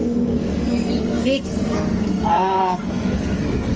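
A steady, low, engine-like mechanical hum, with a person's short voiced sound about two and a half seconds in.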